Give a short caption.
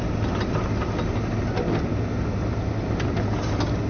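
Heavy diesel equipment running steadily with a strong low hum, with scattered knocks and clanks throughout.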